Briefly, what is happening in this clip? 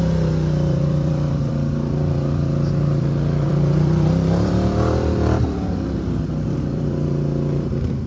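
Off-road vehicle engine running and revving.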